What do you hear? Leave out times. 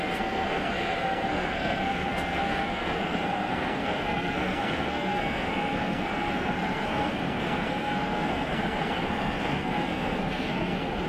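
Prague Metro line B train (81-71M) running through the tunnel: steady wheel and running noise with a clear motor whine that climbs slightly, holds.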